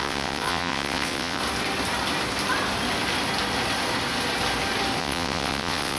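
Heavy rain pouring down on a street, a steady hiss.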